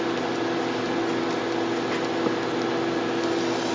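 Steady hum and whir of running vintage HP test equipment, its cooling fans giving a constant drone with several steady low tones over an even hiss.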